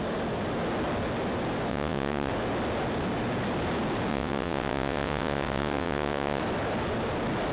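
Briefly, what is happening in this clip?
Electric motor and propeller of a FunCub radio-controlled model plane running steadily in flight, mixed with rushing airflow, heard loud and close from a camera mounted on the plane.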